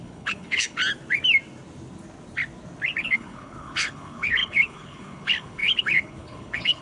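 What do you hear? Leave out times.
Red-whiskered bulbuls singing.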